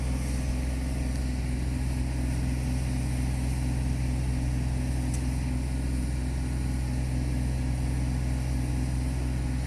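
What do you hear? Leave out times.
Truck engine running loudly and steadily.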